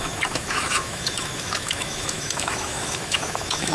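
Scattered light clicks and taps of spoons and chopsticks against bowls and the wok as people eat, irregular and faint, over a steady high insect hum.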